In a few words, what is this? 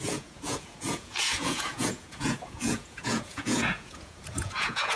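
pencil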